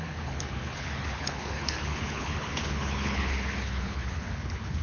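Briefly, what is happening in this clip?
Road traffic: a steady low rumble.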